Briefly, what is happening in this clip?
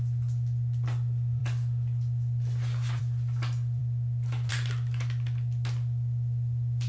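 A steady low hum, the loudest thing throughout.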